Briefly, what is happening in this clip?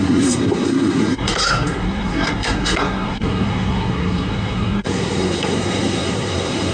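Metal hand tools clinking against the bolts and mount of a truck's front shock absorber as it is being fitted, over a steady low engine hum.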